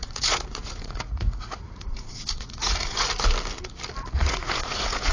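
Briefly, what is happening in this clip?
Foil trading-card packs (2021 Donruss Football hobby) being torn open and their wrappers crinkled, in irregular clusters of tearing and crackling, with a few dull knocks of handling.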